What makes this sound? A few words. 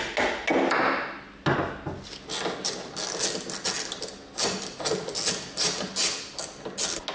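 ratchet wrench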